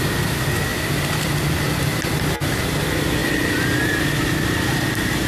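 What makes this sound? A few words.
ambient noise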